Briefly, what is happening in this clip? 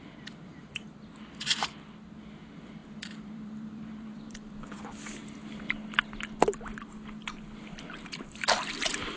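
Knife blade scraping and clicking against a wild oyster shell as the oyster is cut free and shucked by hand, in scattered short scrapes and clicks.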